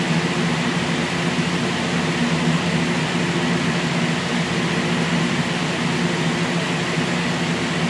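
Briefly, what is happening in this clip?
Steady room background noise: an unchanging low hum with an even hiss, like a running fan or air conditioner.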